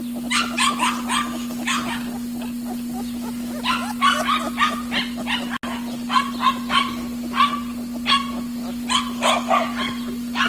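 Young puppies crying: short, high-pitched yelps and whimpers in quick runs of several at a time, which the owner puts down to their probably missing their mother.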